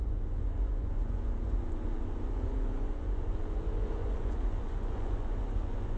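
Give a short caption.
Audi A4 TDI diesel car heard from inside the cabin on the move: a loud, steady low road-and-engine rumble.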